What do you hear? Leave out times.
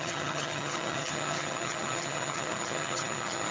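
Okuma lathe running steadily while its tool turns a long steel shaft, the cut throwing off chips: an even machine hum with a few steady gear tones and a fast, even ticking over it.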